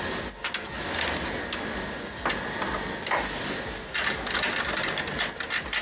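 Light metal clicks and knocks of hands seating the new heating element's steel flange and fittings on an electric water heater, over a steady background hum.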